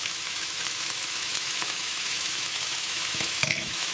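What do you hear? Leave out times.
Rice and tuna sizzling in a non-stick frying pan, a steady hiss.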